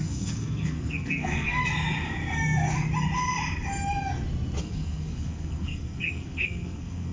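A rooster crowing once, a long call of about three seconds, followed a couple of seconds later by three short high calls, over a steady low rumble.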